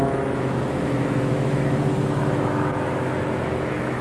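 Steady drone of a propeller warplane's engines as the aircraft comes around toward the boat.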